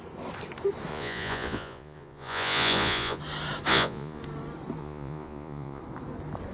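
Honeybees from an opened hive buzzing in a steady low hum, with two loud bursts of rushing noise, one about two and a half seconds in and a shorter one a second later.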